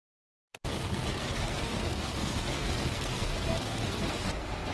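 Heavy rain on a car driving along a wet highway, heard from inside the car: a steady hiss of rain and tyre spray on the road, starting about half a second in after silence.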